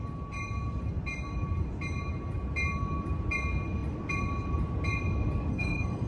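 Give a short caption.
Amtrak Capitol Corridor passenger train pulling out of a station with a low rumble.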